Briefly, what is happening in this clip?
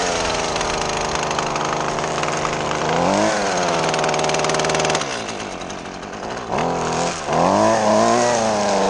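Jonsered petrol string trimmer: some knocks and handling noise.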